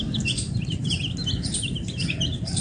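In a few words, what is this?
chick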